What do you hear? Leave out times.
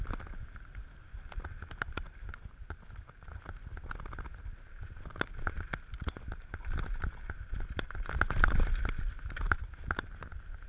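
Mountain bike riding fast down a dirt trail: tyre rumble on the dirt and wind buffeting the microphone.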